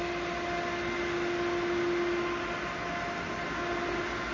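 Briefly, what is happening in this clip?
Red DB double-deck electric regional train pulling in along the platform.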